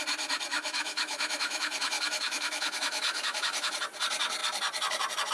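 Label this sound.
hand saw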